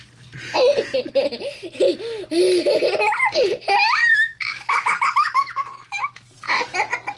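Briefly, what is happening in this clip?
A young child laughing in quick repeated bursts.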